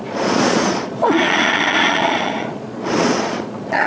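A woman breathing audibly while holding a deep yoga stretch: two rounds of a short inhale followed by a longer, heavier exhale.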